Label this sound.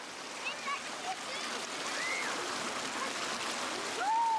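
stream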